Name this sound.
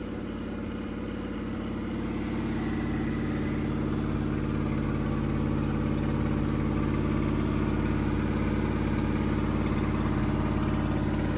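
boat engine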